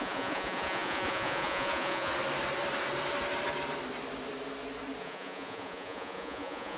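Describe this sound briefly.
A pack of NASCAR stock cars with V8 engines running at speed in a dense, many-engine drone.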